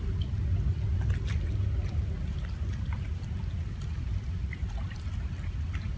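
Distant Falcon 9 rocket's engines heard from the ground as a steady low rumble while the rocket climbs far overhead, easing slightly over the few seconds.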